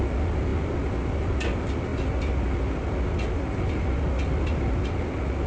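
Steady low rumble of a commercial kitchen's wok burner and extraction fan, with a series of sharp metal clinks from about one and a half seconds in as a steel ladle strikes and scrapes the wok.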